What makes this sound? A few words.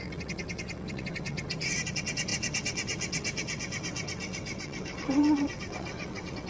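animal call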